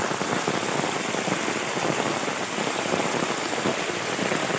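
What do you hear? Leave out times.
Steady rushing of muddy rainwater runoff flowing fast along a field channel in heavy rain.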